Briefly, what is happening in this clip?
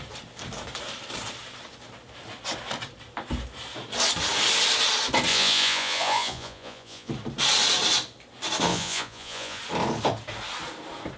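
A large corrugated cardboard box being opened.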